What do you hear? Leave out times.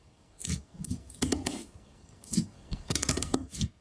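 A thin, brittle coloured layer in a glass baking dish cracking and crunching under pressing fingertips.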